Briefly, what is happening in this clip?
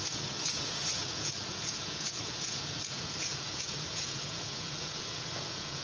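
Ground black pepper shaken from a shaker over fried rice in a wok.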